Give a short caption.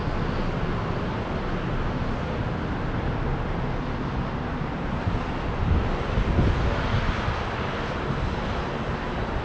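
Street traffic.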